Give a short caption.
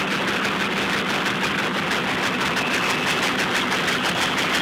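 Web-fed rotary printing press running: a loud, steady mechanical din with a constant low hum and a thin high whine that comes and goes.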